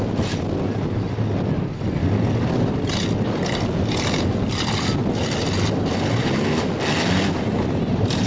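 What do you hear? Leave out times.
Engines of several demolition derby vans running and revving loudly, with frequent short bursts of noise over the low engine rumble.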